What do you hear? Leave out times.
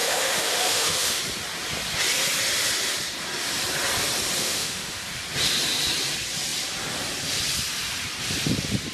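LNER A3 Pacific steam locomotive Flying Scotsman hissing loudly as steam pours out around its front end.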